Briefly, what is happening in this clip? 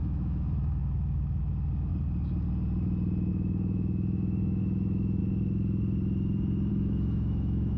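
Harley-Davidson V-Rod Muscle's liquid-cooled V-twin running through Vance & Hines slip-on exhausts with the catalytic converters deleted, heard from on the bike while riding. The engine note holds steady for long stretches and dips and picks up again a few times as the throttle or gear changes.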